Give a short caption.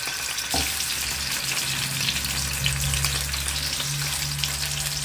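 Eggplant pieces frying in a pan on a gas stove.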